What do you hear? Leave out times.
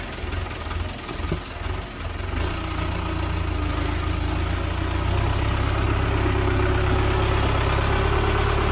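Sonalika tractor's diesel engine running while it pulls a mounted potato planter through tilled soil and turns.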